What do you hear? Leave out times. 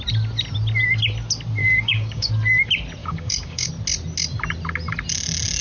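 Songbirds singing.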